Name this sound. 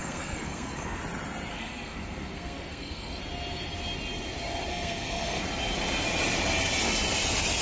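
jet airliner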